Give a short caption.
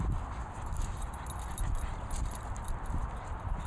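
Dogs romping and wrestling on grass: irregular soft thuds of paws and bodies over a steady background rush.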